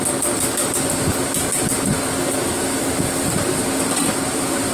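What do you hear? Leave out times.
Canned whole peeled tomatoes sliding out of a large metal can into a plastic tub.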